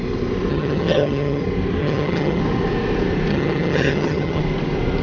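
Electric kayak motor running steadily under way, a constant drone with a thin high whine, mixed with wind and water rush on the camera.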